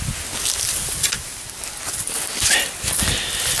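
Footsteps, a few irregular steps, over a low rumble from the handheld camera being carried.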